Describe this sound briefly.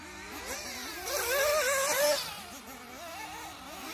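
Mugen Seiki MBX8 1/8-scale buggy's Bullitt B221 nitro engine revving up and down as it laps the track. The high, buzzing engine note keeps rising and falling, and swells loudest several times as the buggy passes close.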